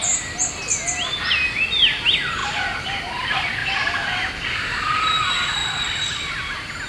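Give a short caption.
A dense chorus of many jungle birds calling and chirping over one another, with a steady high whine underneath.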